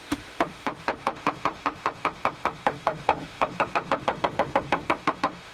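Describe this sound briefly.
Large chef's knife chopping on a wooden board. Evenly spaced knocks mincing garlic give way to a few single strokes.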